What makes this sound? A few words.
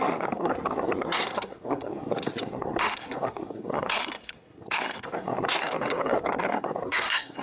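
shotgun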